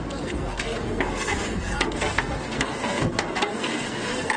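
A metal spatula scraping and clacking against a large metal cooking pan of chopped food, in quick irregular strokes.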